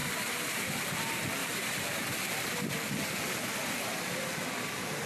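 Steady rush of water from fountain jets splashing into a swimming pool, easing off slightly toward the end, with a brief thump about two and a half seconds in.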